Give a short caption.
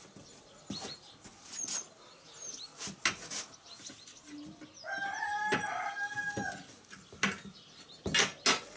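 Steel tyre irons clanking and knocking against the steel rim of a GAZ wheel while being levered to push the wheel disc down out of the tyre; the clanks come irregularly throughout.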